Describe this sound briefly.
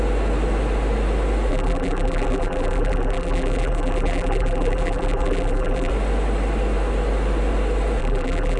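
Diamond DA-20 light aircraft's piston engine and propeller droning steadily in flight, heard from inside the cockpit.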